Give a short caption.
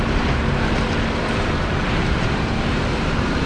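Four-wheel-drive vehicle driving slowly along an off-road trail: a steady low engine drone and rumble, with a few short knocks and rattles over the bumps.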